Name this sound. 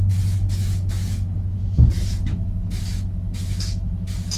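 aerosol spray can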